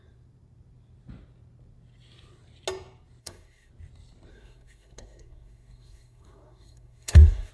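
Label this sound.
breaker bar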